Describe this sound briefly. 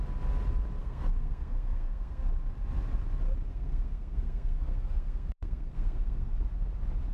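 Lamborghini Huracán LP610-4's 5.2-litre V10 heard from inside the cabin, accelerating hard with its pitch rising through the gears, over heavy road and wind rumble.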